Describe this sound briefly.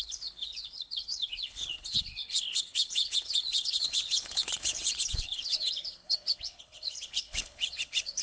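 Small songbirds at a seed feeder, house finches among them, chirping busily and without pause, many high chirps overlapping. A few short low thumps are heard now and then.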